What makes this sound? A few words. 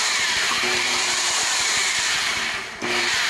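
bead roller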